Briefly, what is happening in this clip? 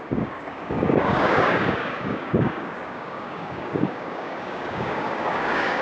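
Cars passing on the road one after another, each a swell of tyre and engine noise that rises and fades.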